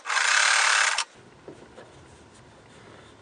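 Electric sewing machine running in two short bursts with a brief stop between them, stitching a fabric strip onto a small crumb quilt block, then stopping about one and a half seconds in.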